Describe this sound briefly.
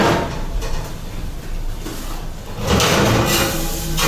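Kitchen oven door being opened and shut as a baking pan goes in.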